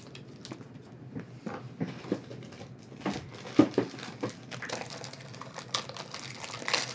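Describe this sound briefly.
Trading cards and their packaging being handled on a table: crinkling and rustling with scattered clicks.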